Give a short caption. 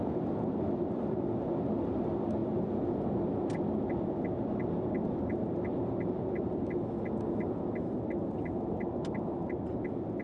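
Steady tyre and road noise inside a Nissan Leaf electric car cruising on an expressway.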